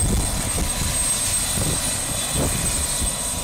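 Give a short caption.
Bell 206B JetRanger III helicopter running close by: a steady high turbine whine over a heavy low rumble, with rotor downwash gusting across the microphone.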